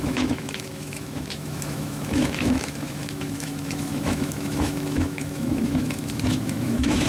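Crumbled, dyed SPRI gym chalk (magnesium carbonate blocks) crunching and crackling as hands squeeze and knead it in a plastic tub, with a dense run of small crackles and several louder crunches, over a steady low hum.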